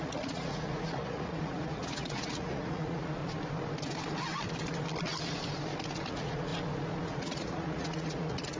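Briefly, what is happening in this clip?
Steady mechanical hum with many short clicks and knocks as tools and clamps are handled on a wooden chair frame.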